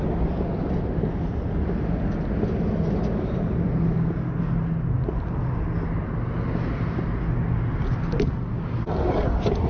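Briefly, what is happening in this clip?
Pro scooter wheels rolling on concrete, a steady rumble.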